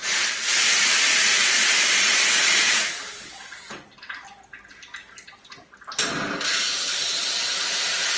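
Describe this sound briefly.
Steam wands of a Reneka Viva S two-group espresso machine being purged.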